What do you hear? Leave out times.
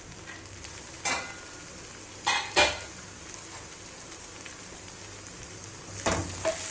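Carrot, potato and capsicum frying with a steady sizzle in a kadai on a gas stove.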